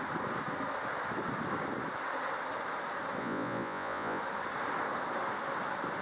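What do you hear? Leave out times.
Steady rushing of water sliding down a tube water slide with an inflatable tube riding on it: a continuous hiss and splash of flowing water with no break.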